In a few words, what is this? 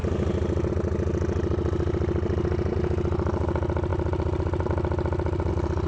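motorcycle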